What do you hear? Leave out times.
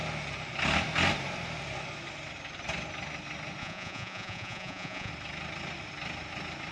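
Small truck's engine running at a low idle.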